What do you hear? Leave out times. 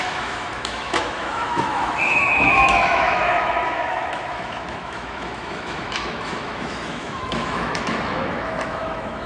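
Ice hockey play in a large, echoing arena: scattered sharp knocks of puck and sticks against the ice and boards.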